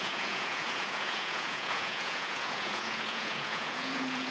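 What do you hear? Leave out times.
Audience applauding.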